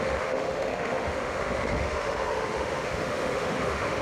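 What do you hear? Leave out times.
MH-60 Jayhawk helicopter hovering low, its rotor and twin turboshaft engines running with a steady, loud chop and whine.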